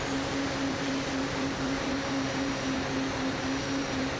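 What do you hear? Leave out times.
Steady drone of an FPV aircraft's propeller motor holding one pitch over a dense rushing noise.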